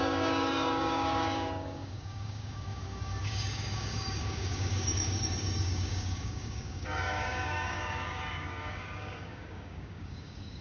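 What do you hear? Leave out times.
CN freight train's diesel locomotives passing with a steady low engine rumble. The locomotive horn sounds two long blasts.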